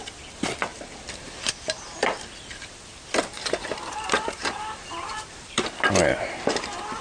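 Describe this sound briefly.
Split kindling sticks clacking and knocking against each other as they are set one at a time into a wooden firewood bundler: a string of sharp, irregularly spaced knocks.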